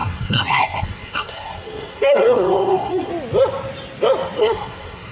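Puppy whimpering in high-pitched cries that waver up and down, then lower, longer whines and short yelps, a few times over.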